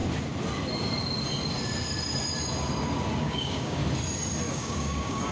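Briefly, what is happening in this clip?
Vintage BMT AB Standard subway train running on elevated track, heard from inside the car: a steady rumble of wheels on rail with several brief high-pitched wheel squeals.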